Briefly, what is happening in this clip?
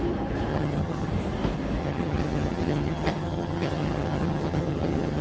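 Mumbai suburban local train running, heard from inside a coach by its open door: a steady rumble and clatter of wheels on the rails.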